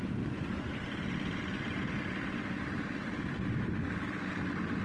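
Kubota ZT155 single-cylinder diesel engine of a two-wheel walking tractor chugging steadily as it tows a trailer loaded with rice sacks.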